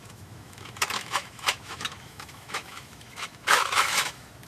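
Handling noise: a few sharp clicks and taps, then a louder scraping rustle lasting about half a second near the end.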